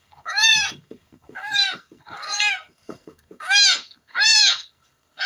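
A very young orphaned kitten mewing loudly and repeatedly while it is being bottle-fed. There are seven shrill cries about a second apart, each rising and then falling in pitch, with faint soft clicks between some of them.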